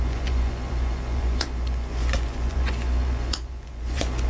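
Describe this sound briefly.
Tarot cards being drawn off the deck and laid down on a cloth-covered table.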